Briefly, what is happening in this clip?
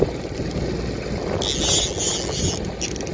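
Wind rumbling on the microphone in a small boat.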